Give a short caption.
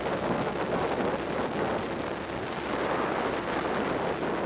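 Suzuki SV650 90-degree V-twin motorcycle riding along at speed, a steady rush of wind and road noise over a faint engine drone.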